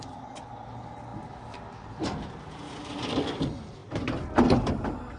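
Plywood board knocking and scraping against the pickup's bed and canopy as it is slid into place, over a low steady hum. The knocks start about halfway through and are loudest near the end.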